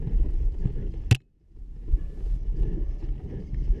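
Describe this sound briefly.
Wind buffeting a helmet-mounted camera's microphone over the rumble and rattle of a mountain bike descending a rough dirt trail at speed.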